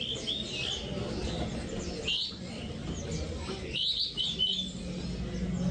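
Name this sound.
songbird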